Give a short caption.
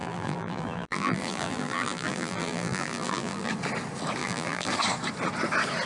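Pit bull terrier panting close to the microphone in short, irregular breaths.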